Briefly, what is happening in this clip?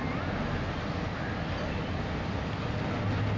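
Diesel engines of the Sydney ferry Catherine Hamlin working as it pulls away from the wharf.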